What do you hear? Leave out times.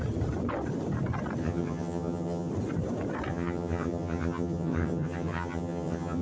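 Motorboat running at speed across open water: a steady engine and hull rush, with wind buffeting the microphone.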